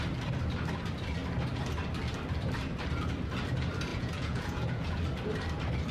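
Steam-driven line shafting, belts and pulleys running steadily: a constant low rumble with a continual patter of small clicks and knocks.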